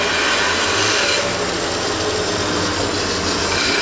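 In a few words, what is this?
bandsaw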